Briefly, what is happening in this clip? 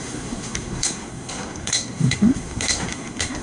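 Scattered small clicks and knocks of hands handling a Makeblock mBot robot kit, its metal chassis and battery holder, while plugging sensor cable connectors into the control board's ports.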